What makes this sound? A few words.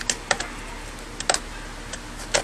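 trim cover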